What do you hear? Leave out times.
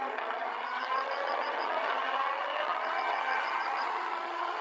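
Racing car engines accelerating on a circuit, their pitch climbing in several long rises that drop back and climb again.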